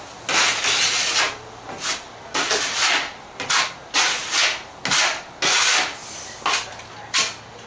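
Steel plastering trowel scraping across a plaster patch on a ceiling in a dozen or so quick strokes, about one a second, smoothing a coat of plaster over a filled downlight hole.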